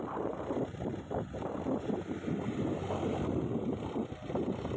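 Massey Ferguson 240's three-cylinder diesel engine running hard, labouring under the heavy load of a sand-laden trolley on an upward slope.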